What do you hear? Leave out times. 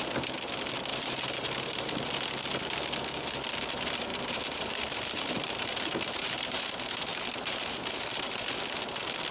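Rain pattering on the windshield and roof of a moving BMW 320d, heard from inside the cabin, with wet-road tyre noise and a faint steady engine hum beneath.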